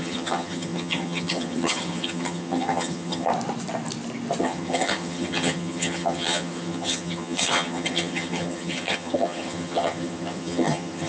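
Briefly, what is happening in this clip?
A dog gnawing a raw beef rib bone: irregular crunches and clicks of teeth on bone.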